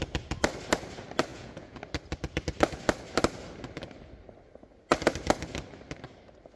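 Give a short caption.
Fireworks display: rapid volleys of sharp bangs and crackling from aerial shells bursting overhead, with a couple of short lulls.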